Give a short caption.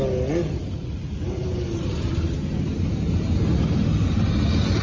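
Motorcycle engines of classic and custom bikes riding off one after another.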